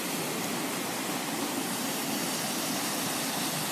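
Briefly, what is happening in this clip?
Steady rush of a rocky mountain stream pouring down small cascades between boulders.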